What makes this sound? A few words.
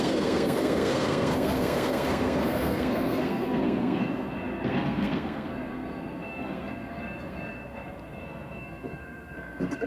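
freight train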